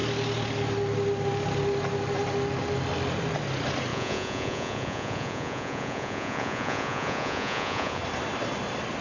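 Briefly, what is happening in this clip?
Locomotive-hauled passenger train rolling past on the rails: a steady rumble and running noise of wheels and coaches.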